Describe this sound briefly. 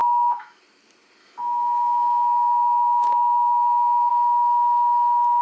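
Emergency Alert System attention signal, the steady two-tone alarm (853 and 960 Hz) broadcast over FM radio, sounding loudly through a JVC stereo receiver.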